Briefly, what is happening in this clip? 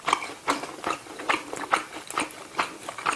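Close-miked eating sounds: a person chewing and biting mouthfuls of soft tofu stew and grilled saury, with many small wet clicks and crunches.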